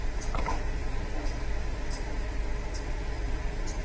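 Computer mouse clicks: a sharp double click about half a second in, then a few fainter single clicks, over a low steady hum.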